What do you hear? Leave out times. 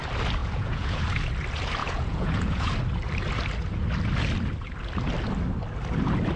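Strong wind buffeting the microphone: a loud, steady low rumble over a hiss of moving air.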